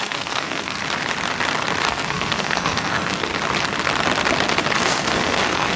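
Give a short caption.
Steady rain falling, a continuous hiss of many small drop impacts.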